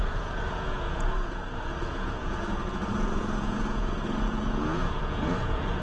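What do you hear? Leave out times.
Honda CR250R two-stroke single-cylinder engine revving up and dropping back again and again as the bike is ridden.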